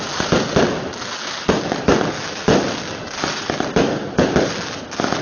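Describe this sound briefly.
Aerial fireworks display: a dense, unbroken run of rapid bangs and crackling as shell after shell bursts overhead.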